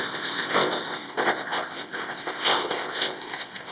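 Wrapping paper crinkling and tearing as a dog paws and chews at a wrapped present, in irregular scratchy bursts.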